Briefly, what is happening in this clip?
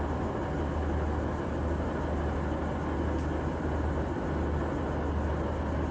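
V/Line VLocity diesel multiple unit standing at the platform with its underfloor diesel engines idling: a steady, loud low throb that pulses evenly, with a thin high whine over it.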